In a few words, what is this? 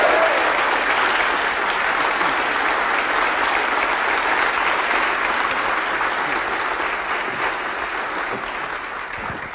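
audience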